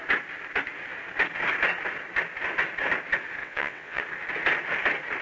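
Heavy freight gondola car rolling through a yard switch, its steel wheels clicking over rail joints about twice a second over a steady rolling hiss.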